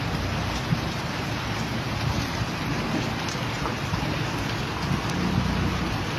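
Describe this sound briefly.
Heavy rain pouring down steadily.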